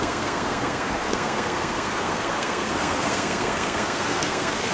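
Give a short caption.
Steady rushing of a mountain creek as its water cascades over granite boulders.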